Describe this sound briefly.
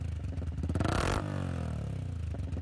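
Yamaha MT-125's single-cylinder 125 cc four-stroke engine idling steadily through an Akrapovič replica exhaust with its silencer insert removed.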